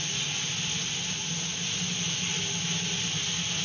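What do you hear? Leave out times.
IPX6 water-jet test chamber running: a powerful jet from a 12.5 mm nozzle sprays against the glass walls with a steady, even hiss. A low steady hum runs underneath.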